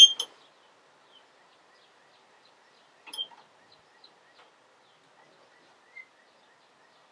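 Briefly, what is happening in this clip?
Scattered metal clicks and taps from a steel shovel pin being handled in a bench vise.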